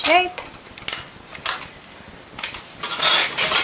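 Metal clicking of a multi-prong transfer tool against the steel latch needles of a knitting machine's needle bed: a few single clicks, then a denser clatter near the end.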